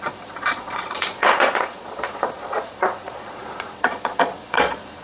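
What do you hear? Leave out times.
Irregular small metallic clicks and taps of a T-handle Allen key working out the bolts that hold the ignition coil on a 50cc two-stroke pocket bike engine.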